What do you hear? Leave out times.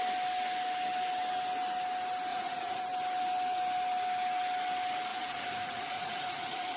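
Handheld dust-mite vacuum cleaners running steadily against fabric, each with a constant motor whine.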